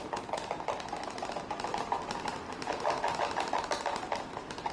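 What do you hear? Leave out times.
A metal fork beating food dye into oil in a plastic cup.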